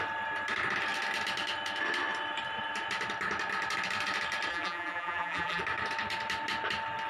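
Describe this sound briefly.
Wooden ghani oil mill (chekka ganuga) running as its pestle churns seed paste in the mortar: a constant machine hum with continual clicking, creaking and rattling.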